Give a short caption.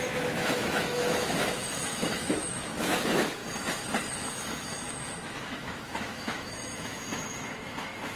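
New York City Subway train pulling out of the station. Its traction motors whine in gliding tones as it speeds up, and its wheels click over the rail joints in a long run of sharp clicks.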